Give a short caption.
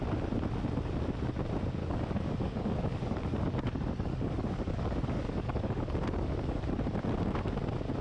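Wind rushing over the microphone of a bass boat running at about 50 mph, over the steady drone of its Evinrude E-TEC 250 outboard and the hull on the water.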